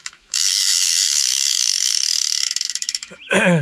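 Fly reel's click-pawl ratchet buzzing as line is wound in fast, breaking into separate quick clicks as the winding slows and stops. A short falling voice-like sound follows near the end.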